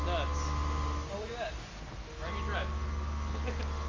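Steady low hum of shop machinery and fans, with steady tones riding on it; it dips for about a second in the middle, and faint voices come through in the background.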